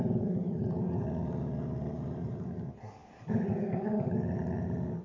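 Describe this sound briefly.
German Shorthaired Pointer making long, low, drawn-out growly vocalizations one after another, with short breaks between them: her happy noises of contentment while a Weimaraner licks and cleans her ear.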